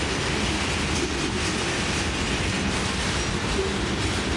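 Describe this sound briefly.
Freight train cars, hoppers and intermodal container cars, rolling past at close range: steady noise of steel wheels running on the rails.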